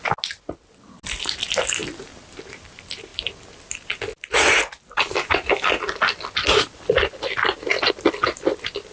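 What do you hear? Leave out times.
Close-up crunching bites and chewing of a KFC Zinger Double Down Max, its crisp fried-chicken breading crackling in repeated bursts with short pauses between mouthfuls.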